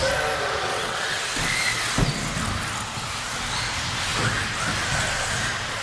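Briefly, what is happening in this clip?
Several 1/10-scale 4WD electric RC buggies racing in a hall: a steady din of small motors whining up and down in pitch as the cars accelerate and brake, with frequent knocks and clatter from the cars on the track.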